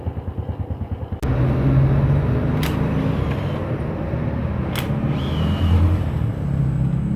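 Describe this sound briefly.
Honda Revo Absolute single-cylinder engine idling with a steady, even pulse and the rattle that the mechanic traces to a worn cam chain tensioner roller.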